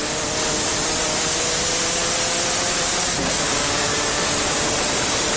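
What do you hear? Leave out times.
Superkart heard onboard at speed: a loud, dense rush of wind and engine noise that overloads the microphone.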